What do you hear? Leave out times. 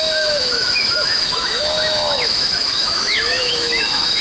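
A continuous high-pitched insect trill, with many short chirps and calls from other animals scattered over it.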